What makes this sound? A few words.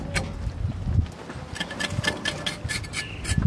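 knocking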